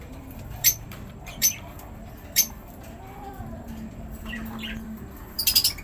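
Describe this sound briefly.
Budgerigars giving short, sharp, high-pitched chirps.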